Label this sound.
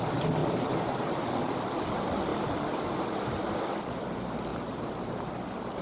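running water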